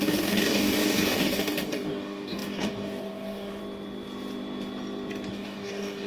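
Industrial sewing machine stitching fabric for about the first two seconds, then the stitching stops and a steady motor hum carries on.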